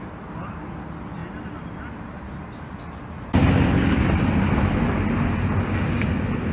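Outdoor ambient noise with faint bird chirps. About three and a half seconds in, at a shot change, it jumps suddenly to a louder, steady rushing noise with a faint low hum.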